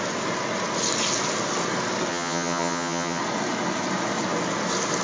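Pork and potato cubes cooking in a little liquid in a wok over a gas flame, giving a steady sizzling hiss.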